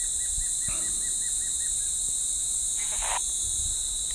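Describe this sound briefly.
Steady high-pitched chorus of insects such as crickets.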